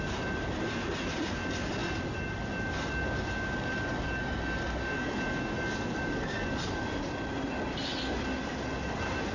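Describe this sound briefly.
Freight train of covered hopper cars rolling past at a grade crossing, wheels clattering over the rails, with the crossing bell ringing steadily.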